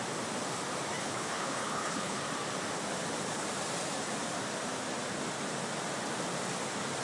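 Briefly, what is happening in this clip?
Water of a FlowRider surf ride's pumped sheet wave rushing steadily over the ride surface.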